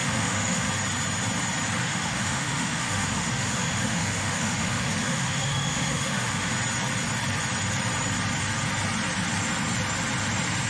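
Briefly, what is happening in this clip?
Electric food processor running steadily at an even level, its blade grinding raw chicken, potato, onion and garlic with flour and egg into a paste.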